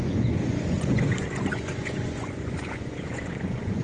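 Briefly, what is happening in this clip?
Water sloshing around a man wading waist-deep in a muddy lake.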